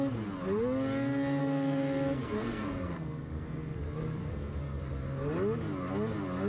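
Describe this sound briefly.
Lynx Boondocker snowmobile's 850 E-TEC two-stroke engine revving under load in deep snow, its pitch rising and falling with the throttle.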